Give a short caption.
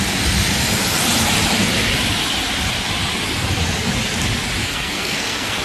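Steady hiss of rain and tyres on a wet street, with low, irregular wind rumble on the microphone.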